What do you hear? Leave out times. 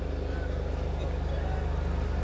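A loud, steady low drone like a running engine, unbroken through the pause in the chanting.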